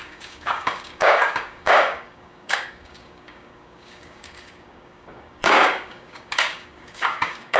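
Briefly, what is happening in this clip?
Daisy Powerline 901 multi-pump pneumatic air rifle being shot and worked over and over.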